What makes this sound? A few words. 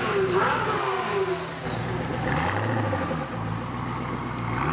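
car engine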